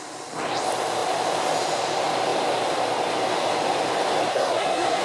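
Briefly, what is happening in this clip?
JR Shikoku KiHa 2000 series diesel express train running as it creeps along the platform to couple with another train.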